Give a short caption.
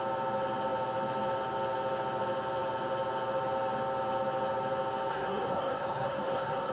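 BEcom BE-SFB-60 spiral dough mixer running at its single set speed, its belt-driven spiral arm and stainless steel bowl turning, with a steady motor whine made of several held tones.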